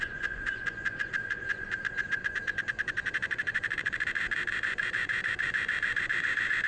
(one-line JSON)
{"title": "Novo Horizonte, Feira de Santana - BA, Brasil - canto da cigarra", "date": "2014-02-19 09:20:00", "description": "O áudio o canto da cigarra foi gravado no mes fevereiro de 2014, no campus da Universidade Estadual de Feira.Foi utilizado para captação um microfone Sennheiser ME66, com abafador de vento, vara e uma câmera marca sony, modelo Z7, com duas entradas xlr de áudio e fone de ouvido.", "latitude": "-12.20", "longitude": "-38.97", "altitude": "244", "timezone": "America/Bahia"}